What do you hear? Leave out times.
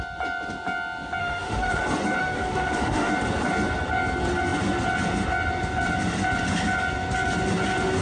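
Japanese level-crossing alarm ringing steadily in repeated dings while Keikyu electric trains pass over the crossing.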